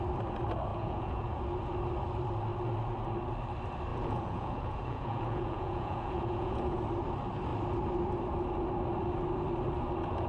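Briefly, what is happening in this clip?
Steady rumble of wind and road noise from a bicycle ridden at speed on a multi-lane road, with car traffic passing alongside. A steady low hum runs through it.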